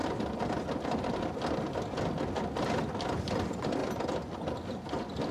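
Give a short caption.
Inside the cab of a 1951 Land Rover Series I on the move: its four-cylinder petrol engine running under load, with constant rattling and knocking from the bare cab and body.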